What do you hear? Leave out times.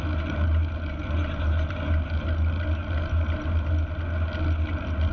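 Steady, loud rumble of wind buffeting and tyre noise picked up by a GoPro mounted on a mountain bike's handlebar while riding on asphalt.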